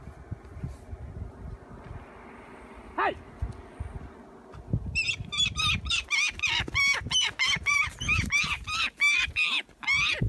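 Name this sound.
hawk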